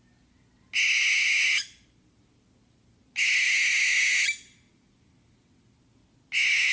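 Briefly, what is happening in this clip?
Barn owl screeching.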